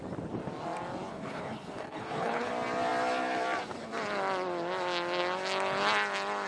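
Rally car engine at high revs on a gravel stage: the note climbs in pitch over the first few seconds, drops out briefly about four seconds in, then comes back loud and held high with small wavers. Hiss of wind and gravel before the engine note rises.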